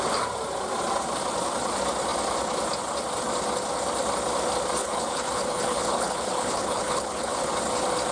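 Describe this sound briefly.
Solaris Urbino 15 III city bus engine idling steadily.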